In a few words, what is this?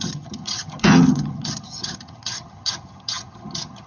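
ratchet wrench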